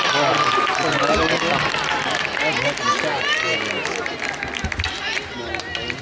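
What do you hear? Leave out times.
Voices of spectators and players calling out and shouting during a field hockey game, with scattered sharp clicks of sticks striking the ball.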